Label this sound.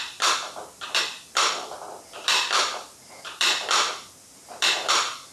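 dumbbell exercise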